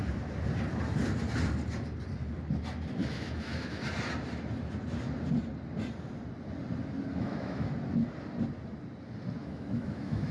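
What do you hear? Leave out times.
A delivery train of flat wagons and new, unpowered electric multiple units rolling past on the platform line. The wheels click irregularly over rail joints above a steady rumble.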